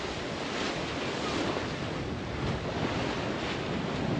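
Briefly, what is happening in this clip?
Water rushing along a sailboat's hull and bow wave while under sail, with wind buffeting the microphone. The rush swells and eases in repeated surges.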